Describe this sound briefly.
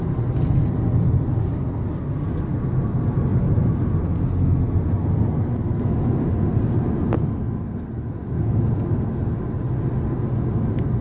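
Car driving, heard from inside a moving car.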